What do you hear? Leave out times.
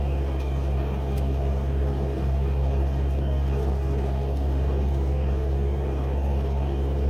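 Skid steer engine and brush cutter running steadily at one constant speed: a loud, even low drone with faint scattered ticks.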